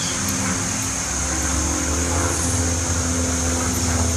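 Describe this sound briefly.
Outdoor ambience: a steady low mechanical drone with a continuous high insect buzz over it.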